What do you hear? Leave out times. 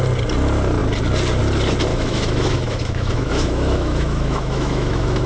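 Motorcycle running at steady riding speed, with a heavy low wind rumble on the microphone.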